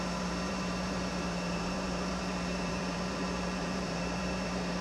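Monarch 10EE toolmaker's lathe running steadily under its variable-speed DC drive, a constant hum with a strong low tone, while the tool lightly breaks the sharp edges of the turned part.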